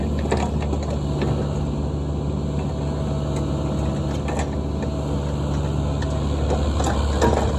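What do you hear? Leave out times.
Cat 305 E2 mini excavator's diesel engine running steadily as it grades.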